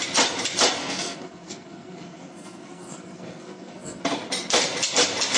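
Power hammer striking a red-hot Damascus steel bar with sharp metallic blows, about two a second, then stopping for about three seconds with a steady hum underneath. The blows resume about four seconds in, faster, about four a second.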